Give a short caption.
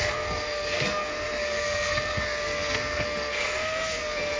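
Stainless-steel wet/dry canister vacuum running with a steady whine and occasional clicks as the hose works.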